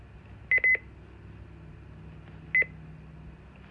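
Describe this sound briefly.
Midland WR-300 weather radio giving short key-press beeps as its arrow buttons are pressed to step through the setup menu.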